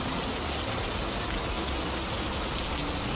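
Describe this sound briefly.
Steady rain, a recorded rain track.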